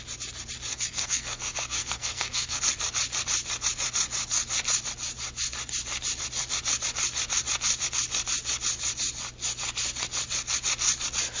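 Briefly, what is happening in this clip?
Toothbrush bristles scrubbing a fouled part of a .22 rimfire suppressor with quick back-and-forth strokes, a steady scratchy rubbing that goes on without a break, working lead and carbon fouling loose.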